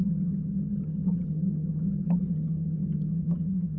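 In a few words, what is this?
trolling motor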